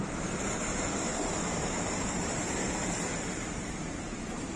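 Steady city street noise, with road traffic going by.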